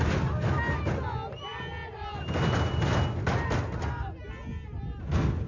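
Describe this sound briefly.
Voices of spectators and children on a football sideline.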